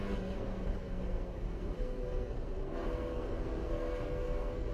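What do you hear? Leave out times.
Porsche 944 race car's four-cylinder engine heard from inside the cabin while lapping a track, pitch climbing under acceleration and dropping at each lift or gear change, over and over.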